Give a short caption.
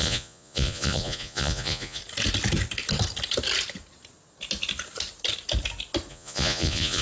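Computer keyboard being typed on in quick runs of keystrokes.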